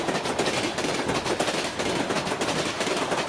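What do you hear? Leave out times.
EP1M electric locomotive and its passenger train passing at speed. A steady high whine is heard as it approaches.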